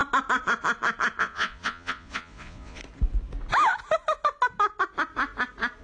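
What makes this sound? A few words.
laughter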